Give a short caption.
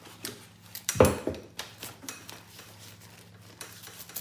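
Nylon webbing straps and a fabric pouch being handled and threaded through a rigid MOLLE panel: rustling and scraping with scattered clicks and knocks.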